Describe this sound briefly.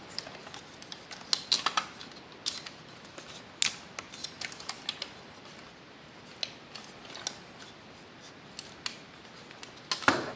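Hard plastic parts of a transforming toy robot clicking, snapping and rubbing as they are folded and locked into place by hand.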